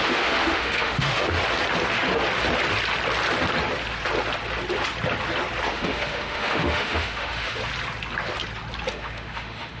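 Splashing of two people swimming a race the length of a pool, loudest as they push off and kick away, then fading as they swim toward the far end.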